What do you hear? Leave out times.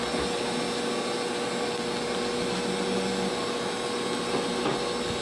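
Steady whirring hum of a motor-driven machine, with a few light clicks and knocks over it.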